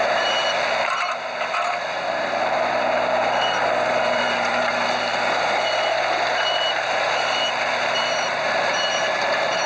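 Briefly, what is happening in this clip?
John Deere 17ZTS mini excavator running and tracking, its engine working under load, with its travel alarm sounding a steady series of short beeps.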